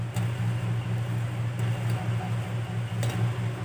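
Steady low machine hum, with two faint clicks, one about a third of a second in and one a little after three seconds.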